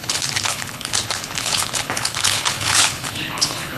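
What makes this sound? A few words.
plastic bag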